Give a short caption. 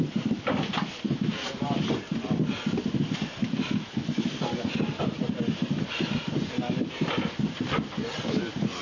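Many voices talking over one another, with scattered sharp clacks and knocks throughout.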